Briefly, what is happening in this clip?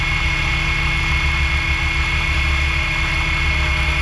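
Goblin 570 electric RC helicopter heard from on board in flight: a steady high whine from the motor and drivetrain over the rotor noise.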